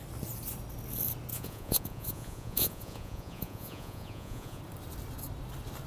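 Kittens eating: scattered small clicks and crunches of chewing and of food against a dish, with two sharper clicks about one and a half and two and a half seconds in.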